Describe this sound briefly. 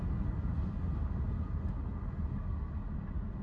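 Kia Stinger GT's twin-turbo V6 with Injen intakes cruising at highway speed, heard from inside the cabin as a steady loud rumble of engine and road noise.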